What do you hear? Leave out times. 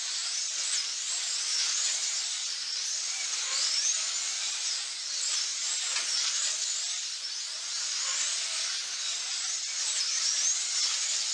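Several 1/24-scale GTP slot cars racing, their small electric motors whining high and overlapping, each pitch rising and falling as the cars accelerate down the straights and brake into the corners.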